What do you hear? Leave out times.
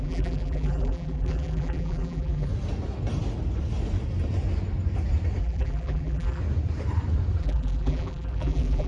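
Freight cars, tank cars and flatcars, rolling steadily past on the track.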